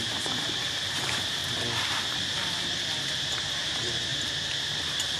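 Steady chorus of forest insects: a continuous, even high-pitched drone.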